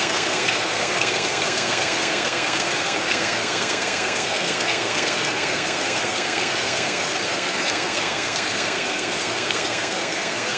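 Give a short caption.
Heavy rain pouring steadily, an even, unbroken hiss of countless drops.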